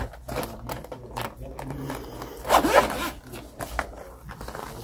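Zipper of a molded hard-shell knife case being pulled open around its edge: a faint, irregular run of small ticks and rasps, a little louder about three seconds in.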